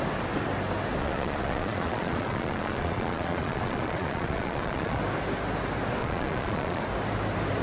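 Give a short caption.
Mountain stream rushing over rocks and small rapids.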